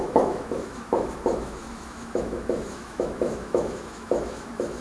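Handwriting: about a dozen short, irregular taps and strokes of a writing tool as symbols are written out.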